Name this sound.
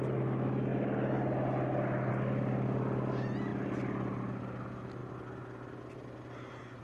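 aircraft engine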